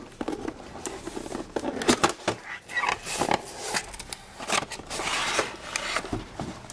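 A cardboard toy box being opened by hand and its clear plastic tray pulled out: irregular crinkling, rustling and tapping of cardboard and plastic packaging, with louder handling bursts in the middle.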